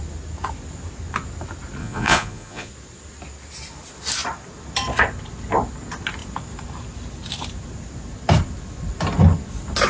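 Plastic handling sounds from a perler-bead pegboard and tape on a cutting mat: scattered light clicks and taps, with a sharp knock about two seconds in and a duller knock near the end.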